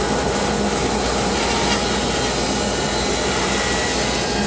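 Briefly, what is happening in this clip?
Bandsaw running and sawing through a pecan log, a steady, even sawing noise with the motor's hum underneath.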